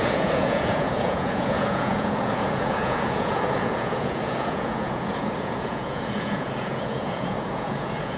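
44 class diesel-electric locomotive working hard up a grade, its steady engine drone fading slowly as the train draws away.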